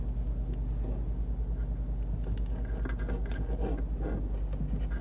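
Small scattered plastic clicks and rustles of hands working a yellow plastic RJ45 boot onto an Ethernet cable, most of them in the second half, over a steady low hum with a regular pulse.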